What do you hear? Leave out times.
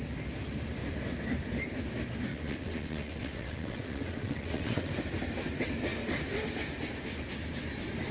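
Freight cars of a long freight train rolling past close by.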